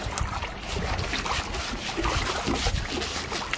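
Hands rubbing and pressing a crumbly bait mix on a plastic sheet, with irregular rustling and crinkling, while wind buffets the microphone with low rumbles.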